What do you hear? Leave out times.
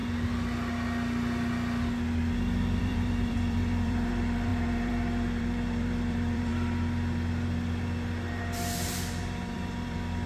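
BMW K1600 bagger's inline-six engine running at low speed as the bike creeps along on its landing-gear auxiliary wheels.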